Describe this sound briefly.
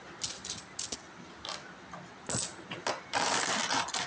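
Philippine peso coins clinking against each other as they are slid and picked up by hand from a pile on a cloth while being counted. There are scattered single clinks.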